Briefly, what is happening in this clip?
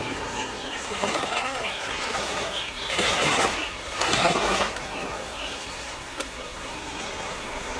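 Sea surf on a beach: a steady wash of water with three larger waves breaking.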